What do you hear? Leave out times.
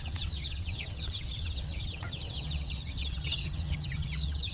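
A flock of KUB kampung chickens with chicks at the feed, giving a constant chatter of short high peeps and clucks over a low steady rumble.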